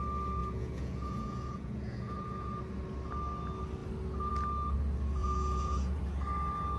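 Forklift backup alarm beeping about once a second, one steady tone, over the forklift's running engine. The engine grows louder about four and a half seconds in, and both the beeping and the engine stop just before the end.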